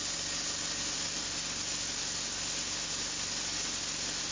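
Vortex air-cleaning gun blowing a steady hiss of compressed air at 90 PSI, holding its pressure without tailing off. Underneath, a Ridgid 4.5-gallon air compressor runs with a steady, evenly pulsing hum as it refills.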